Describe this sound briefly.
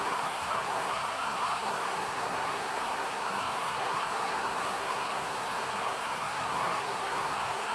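Shallow mountain stream rushing over rocks.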